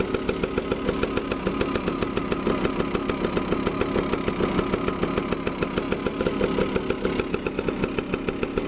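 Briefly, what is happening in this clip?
Two-stroke single-cylinder engine of a restored Tomos Galeb (Puch SR) scooter idling with a rapid, even beat.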